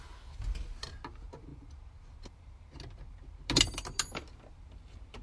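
Small metallic clicks and scrapes of a cotter pin being worked out of the brake light switch linkage on the brake pedal, with a louder burst of sharp metallic clicks and a brief ringing about three and a half seconds in.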